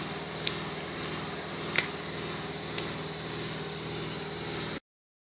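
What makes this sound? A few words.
mechanical hum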